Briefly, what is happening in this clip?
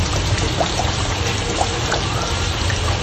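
Mustard oil drizzled from a bottle over fish curry in a pan: a soft, faint pouring sound with a few small scattered pops.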